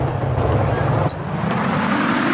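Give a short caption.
Light clicks and knocks of a toroidal transformer and screwdriver being handled on a sheet-metal chassis, over a steady low rumble.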